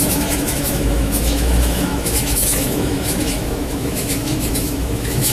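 Pen writing on paper, faint, in a few short spurts of strokes.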